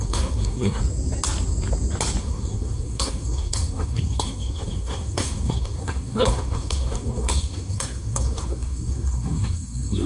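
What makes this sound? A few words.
takraw ball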